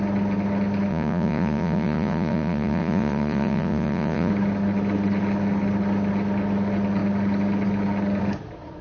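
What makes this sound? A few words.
lathe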